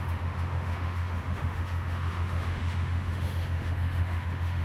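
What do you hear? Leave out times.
A steady low mechanical drone with a constant rushing noise over it.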